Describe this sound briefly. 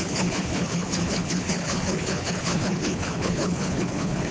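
Steam locomotive hauling a train, heard from a carriage window just behind it: a steady run of quick, even beats over the continuous rumble of the moving train.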